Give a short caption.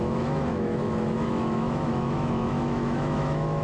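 B-Modified dirt-track race car's V8 engine running hard, heard from inside the cockpit.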